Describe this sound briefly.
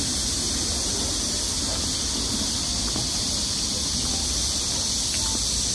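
Insect chorus.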